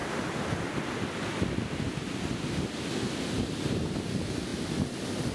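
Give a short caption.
Black Sea surf breaking onto a beach.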